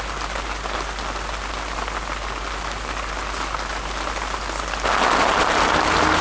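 Heavy rain pouring down on a tent, an even hiss heard from inside it; about five seconds in it suddenly grows louder and brighter.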